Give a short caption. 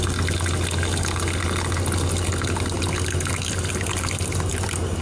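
Water poured from a steel pot into a cloth pour-over coffee filter over a wooden cup.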